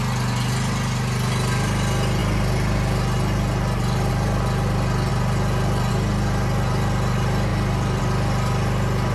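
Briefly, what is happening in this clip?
Champion 4250-watt open-frame inverter generator's engine running steadily just after an electric start on its automatic choke. It is still warming up, and the idle may take a couple of minutes to smooth out.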